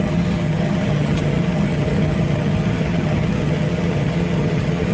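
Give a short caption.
Cabin noise of an Embraer E170 taxiing with its General Electric CF34-8E turbofans at idle: a steady hum with a few steady whining tones.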